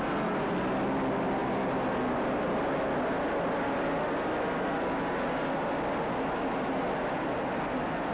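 A pack of 125cc and 250cc racing motorcycles running together at high revs: many engine notes overlap and waver in pitch, steady in level.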